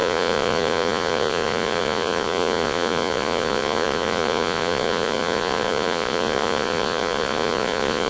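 Steady hiss with a faint hum underneath, even throughout with no distinct sound events.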